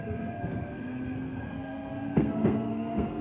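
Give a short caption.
Train in motion, heard from inside the carriage: a motor whine that rises steadily in pitch as it gathers speed, with a few sharp wheel clacks over rail joints.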